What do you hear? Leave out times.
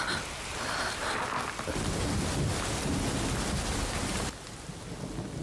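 Rainstorm.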